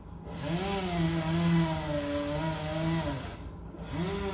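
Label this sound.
chainsaw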